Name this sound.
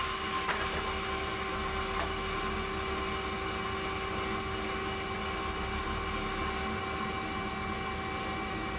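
band saw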